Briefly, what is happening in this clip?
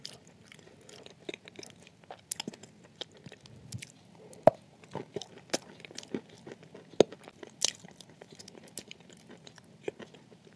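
Close-up eating of a shortbread biscuit topped with cream and chocolate spread.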